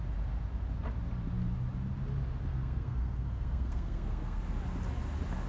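City street traffic: vehicles running past, with a steady low engine hum from a nearby vehicle that holds through the middle of the sound.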